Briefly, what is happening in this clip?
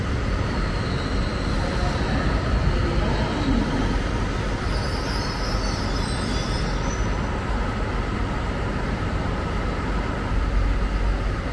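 Railway station platform sound with a steady hum.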